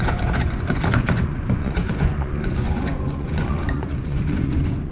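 Hand-cranked display model of steam locomotive valve gear being turned, its linkages and wheel clicking and rattling, busiest in the first second or so.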